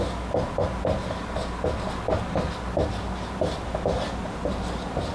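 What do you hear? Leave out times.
Marker pen writing on a whiteboard.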